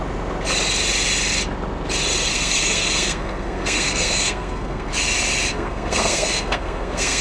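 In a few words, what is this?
machinery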